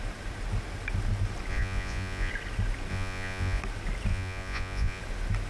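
Muffled underwater sound of a shallow creek: a steady low rumble of flowing water, with scattered faint ticks and a sharper click about three and a half seconds in.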